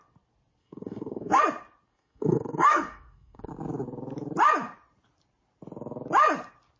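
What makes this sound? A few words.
dog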